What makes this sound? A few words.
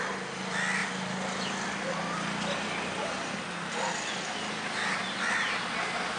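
crow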